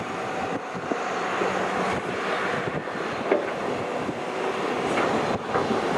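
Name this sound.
construction machinery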